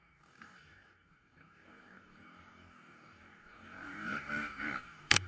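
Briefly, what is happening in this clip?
Honda CRF250R dirt bike's single-cylinder four-stroke engine, heard from a helmet camera, running low between a series of rev bursts as it rides a woods trail. A few sharp knocks stand out.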